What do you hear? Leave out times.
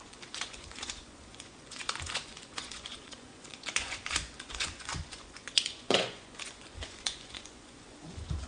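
Plastic wrapping of trading card packs crinkling and tearing as packs are opened, in irregular crackles and clicks.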